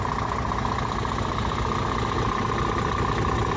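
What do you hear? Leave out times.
Scania P370 tipper's diesel engine idling steadily.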